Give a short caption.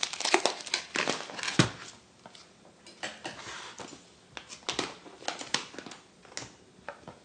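Plastic bag of rice crinkling and rustling as it is handled.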